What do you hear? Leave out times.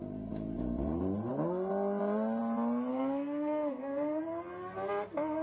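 Kawasaki ZX25R's 250 cc inline-four running through an aftermarket exhaust called Yakuza, revving at a standstill.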